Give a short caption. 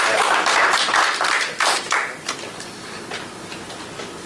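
Audience applause.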